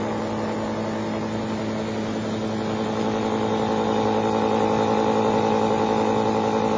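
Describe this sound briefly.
Floppy disk drive spindle motor, rewired to run overclocked on 12 V at 1 A, spinning with a steady electric hum and whine.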